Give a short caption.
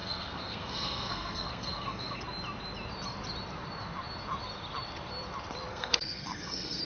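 Toads in a pond giving short croaking calls, some in quick runs, over a soft steady background. Faint birdsong sits higher up.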